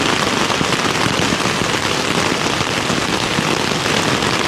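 Steady rain falling on a tent, heard from inside the tent: an even hiss with many separate drops striking sharply.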